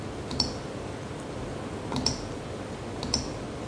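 Three faint computer mouse clicks, spaced a second or more apart, made while adjusting a setting in desktop software.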